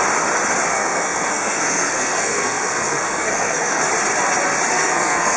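Steady hiss of steam venting from a standing steam locomotive, with no exhaust beats.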